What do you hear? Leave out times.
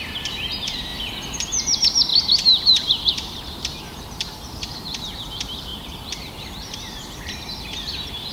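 Several songbirds chirping and singing.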